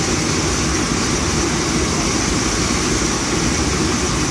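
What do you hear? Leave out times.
Steady aircraft turbine noise on an airport apron: a continuous high whine over a rush of air that does not change, with no separate clunks from the closing cargo door standing out.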